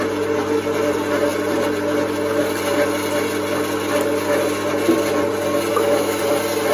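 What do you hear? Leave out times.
Alveored stainless-steel electric meat mincer running with a steady hum, grinding chunks of raw meat into mince.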